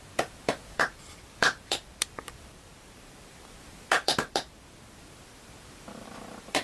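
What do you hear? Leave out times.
Hand claps and finger snaps played as a rhythmic percussion pattern.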